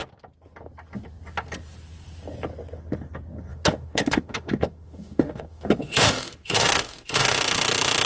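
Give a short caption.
Milwaukee impact wrench hammering on an 18 mm rear subframe bolt in several short bursts.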